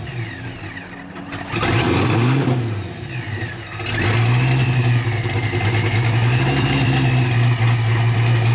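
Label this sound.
car engine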